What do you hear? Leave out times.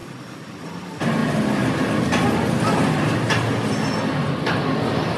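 Heavy factory machinery running, in several abrupt cuts.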